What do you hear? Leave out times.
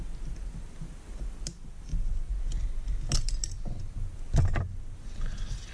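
Rapid hand scraping and rubbing on a Mercury Thunderbolt 500 outboard piston, working out carbon that keeps a piston ring sticking in its groove instead of moving freely.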